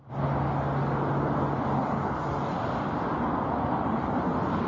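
Boeing 737 jet airliner's engines on the runway: a steady, loud rushing roar, with a low hum under it that fades out about halfway through.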